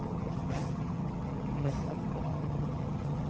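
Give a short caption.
Ford Mustang GT's 5.0 V8 running under way, heard from inside the cabin.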